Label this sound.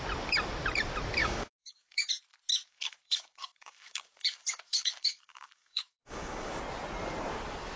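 rat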